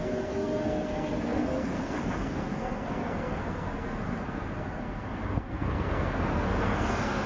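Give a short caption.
Tatra trams at a street stop over steady city traffic noise: a T6A5 tram pulls away and a T3SUCS tram rolls in.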